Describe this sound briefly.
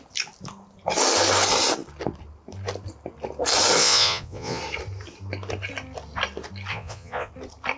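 Close-up eating sounds of cold noodles.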